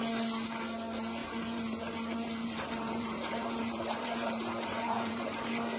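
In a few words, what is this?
electric mixer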